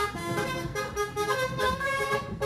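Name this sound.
bus horn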